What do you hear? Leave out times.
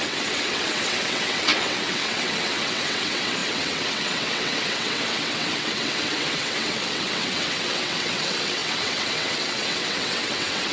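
Stationary hop-picking machine running: a steady, loud mechanical clatter and hum from its conveyor belts and sieves, with a faint high whine throughout.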